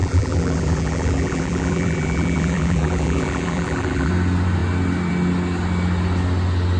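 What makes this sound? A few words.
riding mower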